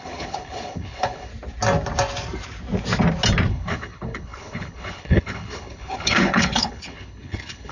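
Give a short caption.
Irregular metallic clinks, taps and clatter of hand tools against steel rear suspension and hub parts during hands-on disassembly.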